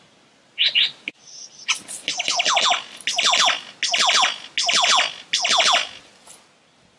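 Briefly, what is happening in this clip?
Male superb lyrebird singing in courtship display: loud bouts of rapid, rattling, clicky notes and sharp whistles, broken by short pauses.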